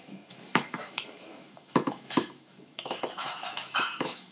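Small scissors snipping paper: a few short, crisp snips spread out, with soft paper rustling from about two and a half seconds in.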